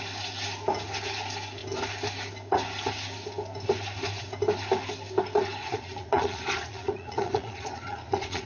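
Hands rubbing and squeezing purple basil leaves, lemon pieces and sugar in a glass bowl: a soft crunching rustle with irregular clicks and knocks against the glass, two sharper knocks about two and a half and six and a half seconds in.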